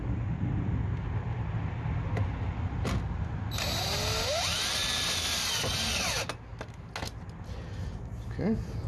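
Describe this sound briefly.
DeWalt 20V Max cordless drill driving a screw through the side hole of a spring-loaded door stopper into a door.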